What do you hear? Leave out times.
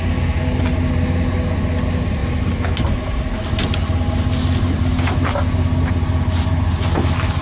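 Pickup truck engine idling with a steady low hum, with a few light knocks and crinkles of plastic wrap as the kayaks are handled in the truck bed.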